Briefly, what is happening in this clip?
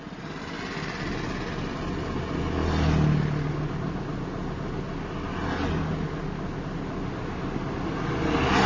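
Vehicle engine running steadily, heard from inside the cab while driving, its pitch dropping a little as it slows.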